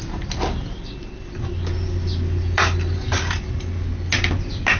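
A few light knocks and scrapes as a tin can and a metal bowl of gravel and cement mix are handled on a wooden bench, over a low steady hum.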